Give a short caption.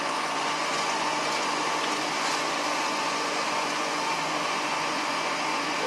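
Steady, unchanging mechanical whir and hum with a few held tones, like an idling vehicle with its ventilation fan running.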